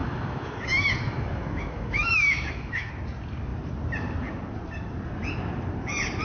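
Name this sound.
bird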